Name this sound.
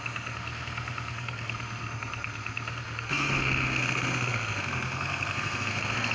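motorcycle engine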